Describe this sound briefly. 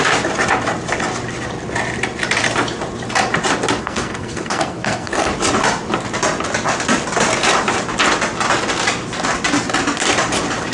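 Scissors snipping through a sheet of printer paper in many short, irregular cuts, with the paper rustling as it is turned.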